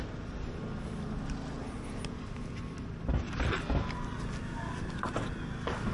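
An engine running steadily at a low hum, with a few knocks about three and a half seconds in and a single sharp click a couple of seconds before the end.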